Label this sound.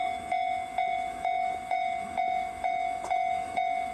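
crossing bell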